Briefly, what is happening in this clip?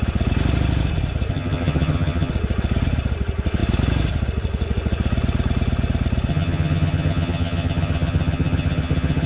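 Harley-Davidson Sportster Iron 883's air-cooled V-twin engine running on the move, its revs rising and falling several times.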